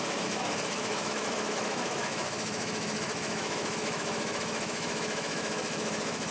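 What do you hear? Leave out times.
An engine running steadily with a fast, even, rhythmic chatter.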